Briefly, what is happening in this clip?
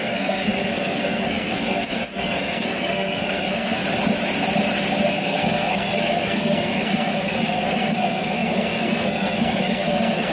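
Two-head automatic servo liquid filling machine and its conveyor running with a steady mechanical hum. A few brief sharp sounds cut through.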